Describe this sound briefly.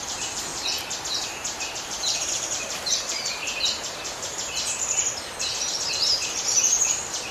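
Forest ambience: several birds chirping and whistling with short, varied notes, over a constant fast-pulsing high insect buzz.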